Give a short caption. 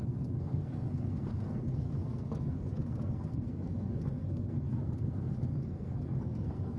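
Car driving on a gravel road, heard from inside the cabin: a steady engine and tyre rumble with gravel crackling under the tyres.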